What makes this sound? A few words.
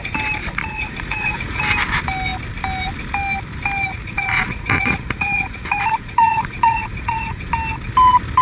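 variometer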